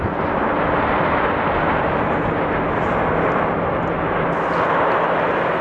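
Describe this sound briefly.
Steady, rushing roar of an explosive volcanic eruption.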